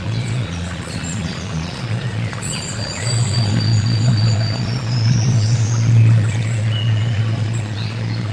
Muehlengrabenpfad, Fritzlar, Deutschland - FritzlarMuehlengraben01
recorded with Sony PCM-D100 with built-in mics
Schwalm-Eder-Kreis, Hessen, Deutschland, 10 May 2020, ~12:00